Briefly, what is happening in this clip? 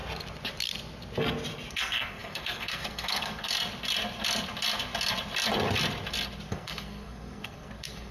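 Hand socket ratchet clicking in long runs of quick, even clicks as the mounting bolts of a new engine are run down on a mower deck.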